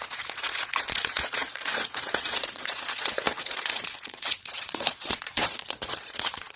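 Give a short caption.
Clear plastic bag of diamond-painting drills being handled, crinkling steadily with a dense run of small crackles and clicks.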